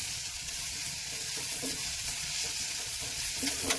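Chopped onions sizzling in hot oil in a metal kadhai as they are stirred with a metal slotted spoon, a steady frying hiss with one sharp knock near the end.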